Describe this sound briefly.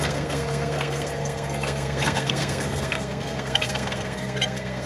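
Cabin noise of an off-road vehicle driving on a rough dirt track: a steady engine drone with a faint whine above it, and the body and fittings rattling and clicking over the bumps.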